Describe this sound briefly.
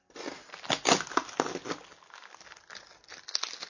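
Packaging wrap crinkling and tearing as it is handled and pulled open to unwrap a computer-case part.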